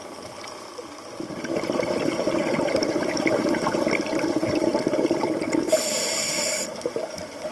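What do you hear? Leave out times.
A scuba diver breathing through a regulator underwater: three long gushes of exhaled bubbles, each ending in a short hiss, with quieter stretches between breaths.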